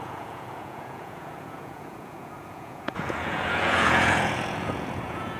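Steady engine and road rumble from inside a moving car, with a short click about two and a half seconds in and a vehicle passing that swells louder and fades away about three and a half seconds in.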